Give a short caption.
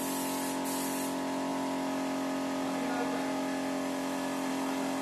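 Portable piston air compressor running with a steady hum.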